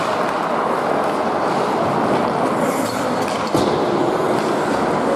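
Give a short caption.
Ice hockey play in an echoing indoor rink: a steady scraping of skate blades on the ice, with a few sharp clacks from sticks and puck.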